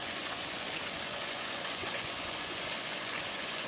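Steady gush of water pouring into a shallow plastic-lined pond, splashing on the water's surface.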